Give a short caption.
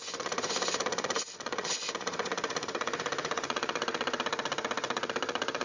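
Märklin vertical toy steam engine running steadily on live steam, with a fast, even beat from its cylinder and flywheel.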